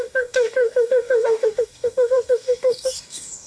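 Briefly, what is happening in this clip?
Squeaky trolley wheel squealing in a quickening rhythm as the trolley is pushed along, each squeak dipping slightly in pitch.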